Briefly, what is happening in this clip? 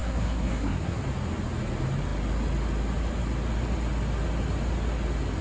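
Steady road noise inside a moving car on a rain-soaked road.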